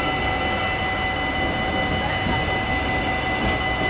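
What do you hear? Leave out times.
Level-crossing warning bells ringing steadily as a two-unit Stadler GTW-E electric train passes over the crossing, its wheels rumbling on the rails.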